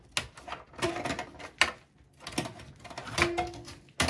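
Power-cable connectors being unplugged from a PC motherboard, with the wiring handled. Sharp plastic clicks come about half a second in, near two seconds and near the end, with rustling and rattling of the wires between them.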